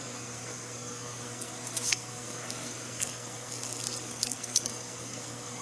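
Fork and knife cutting through a roasted chicken leg quarter on a paper plate: soft squishing with a few light clicks, over a steady hum.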